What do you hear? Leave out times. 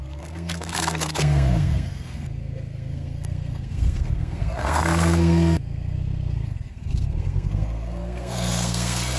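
Car tyre rolling slowly over and crushing a series of objects, among them an aluminium soda can, a donut and a stack of rice cakes. A steady low rumble from the car and tyre runs throughout, broken by several short crunches and bursts as the objects give way.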